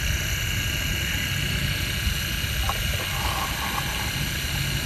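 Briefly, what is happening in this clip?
Radio-controlled hydraulic excavator running, its hydraulic pump giving a steady high whine as the arm swings and lowers the bucket.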